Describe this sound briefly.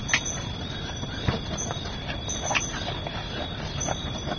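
Night insects keep up a steady, shrill high-pitched trill. A few soft clicks and rustles come through it as food is picked off banana leaves and eaten by hand.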